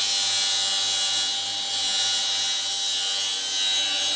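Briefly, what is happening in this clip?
Small benchtop table saw running steadily while thin 5 × 5 mm lime-wood (linden) strips are fed through the blade. The high hiss of the cut drops away briefly several times between strips, leaving the motor's hum.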